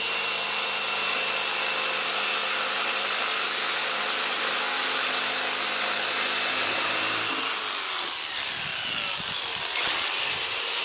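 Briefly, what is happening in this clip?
Jigsaw cutting OSB board, trimming the edges of a round hole cut for a sink.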